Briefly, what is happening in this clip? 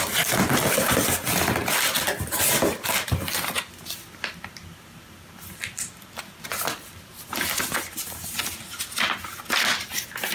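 A cardboard shipping box being opened by hand: packing tape slit with a box cutter and torn off, flaps folded open, and a paper manual and bubble-wrap packing handled. Bouts of rustling, crinkling and tearing with short pauses between.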